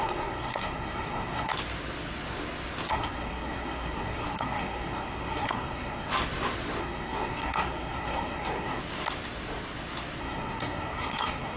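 Computer mouse clicks at an irregular pace, roughly one every second, some doubled as a quick press and release, over a faint steady hum.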